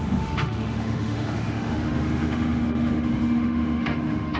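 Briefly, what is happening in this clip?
Outboard boat motors running.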